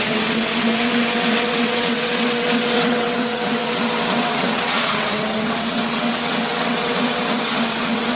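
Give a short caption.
Small petrol engine driving a grass chopper (forage cutter), running fast with a steady hum and a high whine from the spinning cutter.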